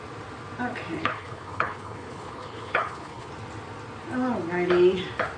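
A knife chopping garlic cloves on a wooden cutting board: about five sharp chops at uneven intervals in the first three seconds. Near the end a woman's voice is heard briefly, without clear words.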